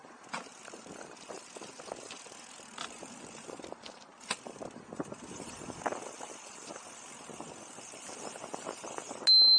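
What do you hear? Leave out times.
Bicycle rolling over a rough, gritty path, its tyres crunching and the frame rattling with many small clicks and knocks.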